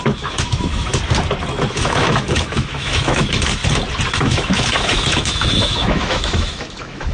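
Low rumble of wind and water on a fishing boat, with scattered clicks and knocks from rods and spinning reels being worked.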